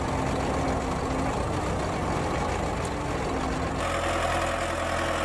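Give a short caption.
Diesel tractor engines running steadily, the sound changing abruptly at several cuts between machines.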